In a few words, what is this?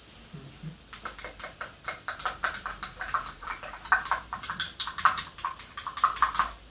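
toothbrush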